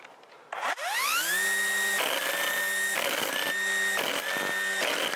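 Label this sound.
string trimmer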